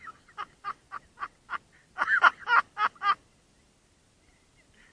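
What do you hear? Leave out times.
Waterfowl calling.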